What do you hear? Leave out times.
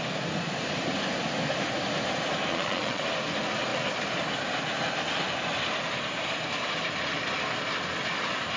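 A large modern combine harvester harvesting corn: the steady, loud running of its engine and threshing machinery.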